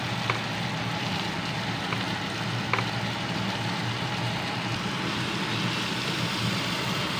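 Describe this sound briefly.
Food sizzling and frying in a frying pan on an induction cooktop, with a spatula stirring and now and then clicking against the pan, over the cooker's steady low hum.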